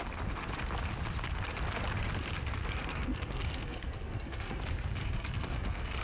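Mountain bike descending a rough trail at speed: tyres crunching over gravel and rock with a constant clatter of the bike rattling, under a steady rumble of wind buffeting the action camera's microphone.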